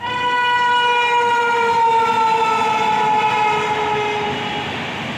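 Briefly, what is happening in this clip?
An express train's horn sounds one long blast.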